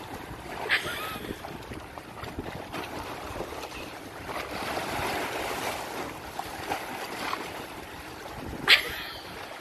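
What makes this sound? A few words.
waves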